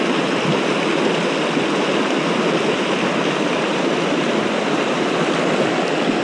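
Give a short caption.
Mountain river running over rocks: a steady, even rush of water. A few sharp clicks cut through it.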